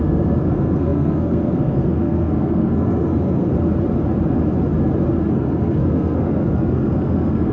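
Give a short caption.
Steady in-flight cabin noise of a Boeing 737-800: the low drone of its CFM56-7B engines and the rush of airflow, heard inside the passenger cabin.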